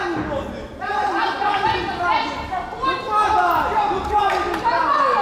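Several people shouting over one another in a large, echoing hall.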